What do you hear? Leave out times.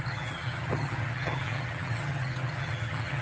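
Open-air background noise under a steady low hum.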